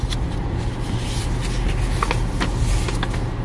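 Pages of a comic book being turned and handled by hand: soft paper rustling with a few faint ticks, over a steady low hum in the car.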